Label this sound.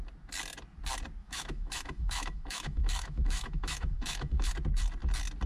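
ratchet wrench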